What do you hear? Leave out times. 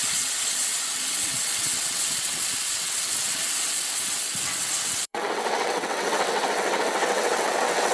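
GWR 1500 class pannier tank No. 1501 standing with a steady hiss of escaping steam.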